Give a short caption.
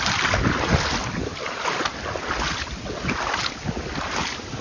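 Wind buffeting the microphone over a steady rush of water.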